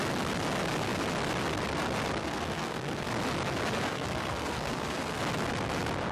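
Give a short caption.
A car driven at speed on a time-trial course, heard mostly as loud, steady wind rush on the microphone mixed with engine and tyre noise.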